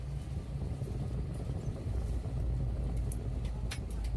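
Steady low rumble inside an Airbus A320 cabin, growing a little louder about halfway through, with a few sharp clicks and knocks.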